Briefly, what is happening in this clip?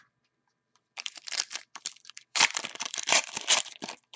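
Foil football trading-card packs being torn open.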